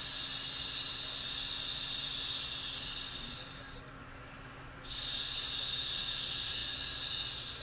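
A woman voicing the lung sound of the Six Healing Sounds: two long 'sss' hisses like a snake, made with the tongue just behind the front teeth. The first tapers off about three and a half seconds in, and the second starts sharply about four and a half seconds in and fades near the end.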